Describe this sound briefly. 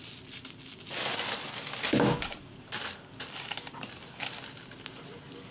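Handling noise as a handbag is unwrapped: a cloth dust bag rustling and plastic wrap on the strap crinkling, in scattered bursts.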